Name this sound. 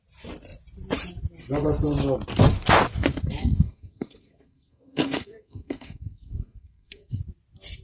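dog in snow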